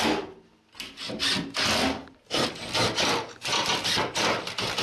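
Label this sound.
cordless drill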